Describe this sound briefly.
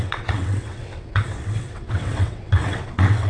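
Wooden rolling pin rolling out bread dough on a marble countertop.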